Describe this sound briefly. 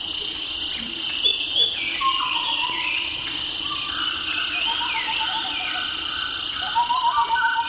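Birds chirping and twittering together.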